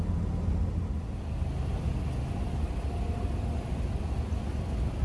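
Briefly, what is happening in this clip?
Low, steady road rumble of a car driving, heard inside the cabin.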